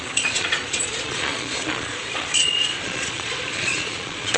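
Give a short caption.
Scattered metallic clinks and rattles from a cable-hung suspension footbridge as it is walked across.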